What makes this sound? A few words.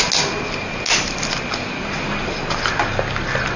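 cooking utensils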